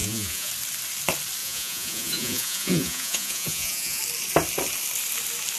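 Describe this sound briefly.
Food sizzling steadily on a hot grill plate, with a few sharp clicks.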